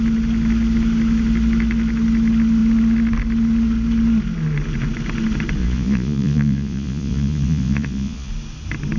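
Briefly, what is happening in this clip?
Ski boat engine running at speed over the rush of water.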